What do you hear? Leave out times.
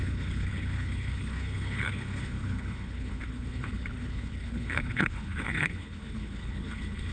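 ATV engine running steadily under way.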